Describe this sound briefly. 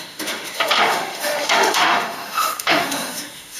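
Rusty steel lid of a barrel grill being lowered and shut, with a series of metal clanks and scrapes.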